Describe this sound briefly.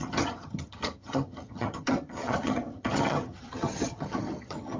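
Irregular clicks, taps and rustling as a 2.5-inch SATA SSD and its data and power cables are handled and set in place inside an open desktop PC case, with no screws used.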